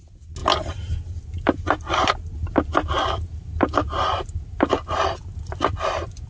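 A knife slicing a roasted red pepper on a wooden cutting board. There are six cuts about a second apart, each a sharp tap of the blade on the board followed by a short scrape.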